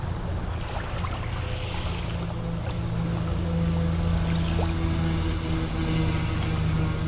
Bd Stephanopoli de Comene, Ajaccio, France - les Sanguinaires Plage Corse
Wave Sound
Captation : ZOOM H6